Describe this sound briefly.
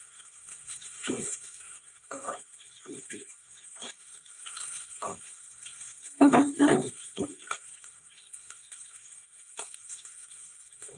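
Sliced garlic, shallots and chillies sizzling in hot oil in a non-stick wok, with a steady high hiss.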